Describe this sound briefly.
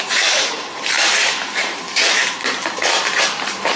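Wet mouth sounds of licking and slurping soft-serve ice cream: a run of short, irregular smacks and slurps, over a faint steady tone.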